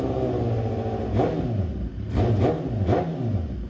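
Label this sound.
motorcycle exhaust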